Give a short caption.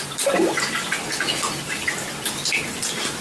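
Hedgehogs paddling in shallow bathwater, making small irregular splashes and drips.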